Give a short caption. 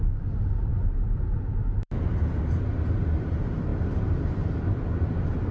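Road and engine noise heard inside a moving car's cabin.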